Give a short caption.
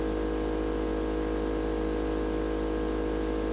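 Steady electrical hum with hiss: several fixed tones held without change, the mains hum of room tone.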